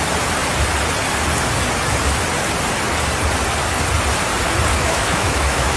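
Steady, even rain-like hiss with an uneven low rumble underneath.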